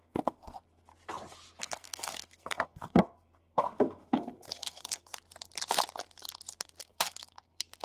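Foil wrapper of a trading-card pack crinkling and being pulled open by hand, mixed with irregular clicks and taps from the cardboard box being handled.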